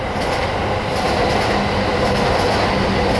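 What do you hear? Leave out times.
Electric commuter train passing on the tracks beside the path.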